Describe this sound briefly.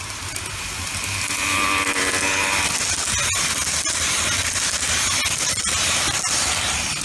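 N-gauge model shinkansen (TOMIX E3 Komachi) running past on its track: the small electric motor's whir and wheel noise swell as it approaches and fade as it moves away.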